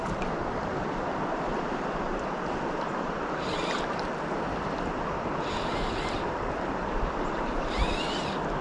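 River water flowing steadily. From about three and a half seconds in, a short high-pitched sound with a slight rise and fall in pitch comes roughly every two seconds.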